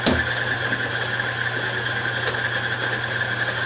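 Tilt-head stand mixer running steadily at speed, its motor giving a constant hum with a high whine over it, mixing cookie dough. A brief knock a fraction of a second in.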